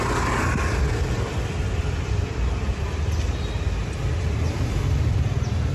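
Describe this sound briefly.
Street traffic.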